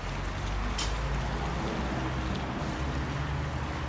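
Steady low rumble of a running motor, with a single sharp click about a second in.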